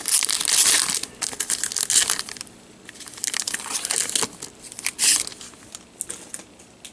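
Trading-card pack wrapper being torn open and crinkled by gloved hands, in irregular crackling bursts that come and go and die away near the end.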